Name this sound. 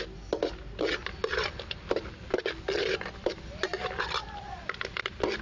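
ladle on wok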